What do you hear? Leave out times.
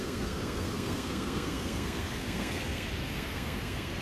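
Wind buffeting the microphone and rushing water over the steady drone of a mud motor's single-cylinder gas engine, a small aluminum jon boat under way.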